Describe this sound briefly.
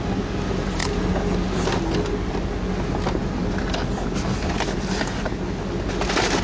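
Inside a Land Rover's cab on a bumpy dirt trail: a steady low engine hum under irregular clicks, rattles and knocks from the cab and body.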